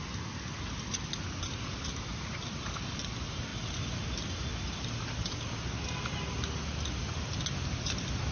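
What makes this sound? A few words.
stream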